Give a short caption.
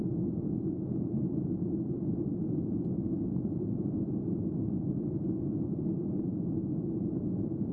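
Steady, even cabin noise of a Boeing 737-700 in flight, heard from a window seat over the wing: the hum of its CFM56-7B turbofan engines and the rush of air past the fuselage, mostly low in pitch and unchanging.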